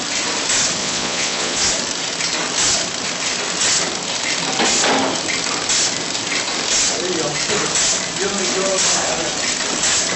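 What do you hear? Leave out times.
Pillow-type flow-wrap packaging machine running.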